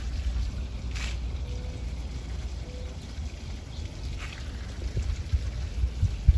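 Wind buffeting the microphone in a low, uneven rumble under a steady hiss, with two brief hissing gusts and a few faint short whistles.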